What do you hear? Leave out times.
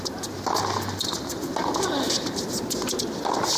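Long tennis rally.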